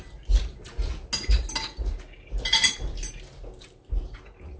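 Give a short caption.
Forks and spoons clinking and scraping against plates as several people eat, in irregular light clinks, with some dull low knocks.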